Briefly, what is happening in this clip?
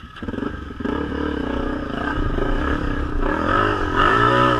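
Enduro motorcycle engine revving up and down repeatedly.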